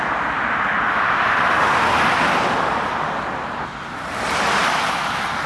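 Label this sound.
car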